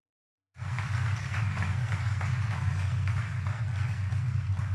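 Audience applause, cutting in abruptly about a second in and thinning toward the end, over a steady low hum.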